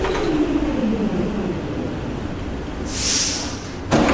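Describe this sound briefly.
Metro train braking into a station: rumble and a motor whine that falls steadily in pitch as the train slows.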